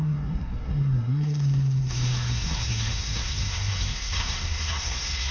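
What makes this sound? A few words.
ratchet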